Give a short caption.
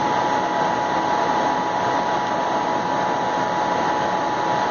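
Suburban SF-30 RV furnace blower running steadily with an even whine, powered up on the bench during the pre-purge before the ignitor board tries to fire.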